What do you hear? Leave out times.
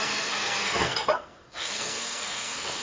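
Electric hand drill running as it bores a pilot hole in a metal vaporizer chamber.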